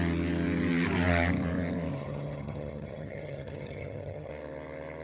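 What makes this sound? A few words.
dirt bike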